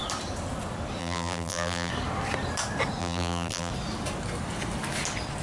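Sulphur-crested cockatoos feeding on seed, making about five sharp, irregular clicks, with faint bird chirps in the background.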